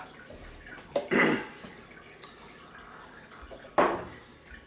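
Soup stock poured from a measuring cup into a stainless steel pot of vegetables, splashing and dripping as the last of it runs out, with a brief louder noise about four seconds in.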